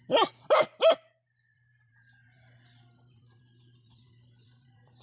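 A puppy barking three times in quick succession, short sharp barks, at a crab holding up its claws in front of it.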